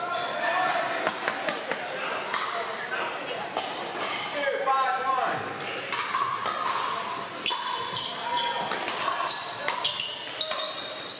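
Pickleball paddles striking hard plastic balls on the neighbouring courts: many sharp pops at an uneven pace, echoing in a large gym hall, over the chatter of players' voices.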